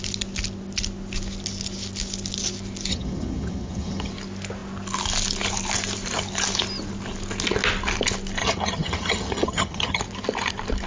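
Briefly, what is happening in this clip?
Two people biting and chewing crispy KFC fried chicken close to a microphone: irregular crunches of the breading with chewing between.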